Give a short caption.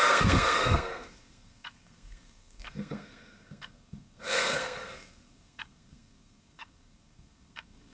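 A man's heavy sighs and breaths, three of them.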